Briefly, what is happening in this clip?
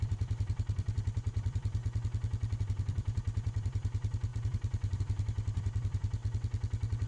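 Engine of the vehicle hitched to the trailer idling steadily with a fast, even pulse. A few knocks sound as old tires are tossed into the wooden trailer bed.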